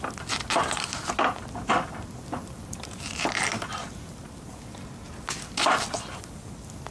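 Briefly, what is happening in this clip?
Knife cutting peeled potatoes on a wooden chopping board: about six sharp chops at uneven intervals, the blade knocking through onto the board, the last two the loudest.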